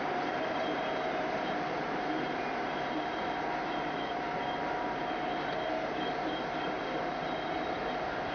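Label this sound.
machine hum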